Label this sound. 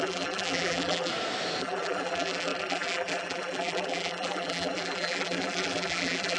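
jet engine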